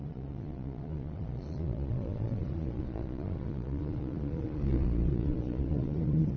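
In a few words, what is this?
motor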